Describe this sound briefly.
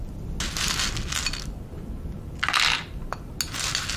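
Hina arare rice puffs rattling as they are poured from a small glass bowl onto a plastic toy-kitchen tray, in several short bursts, with two sharp clinks.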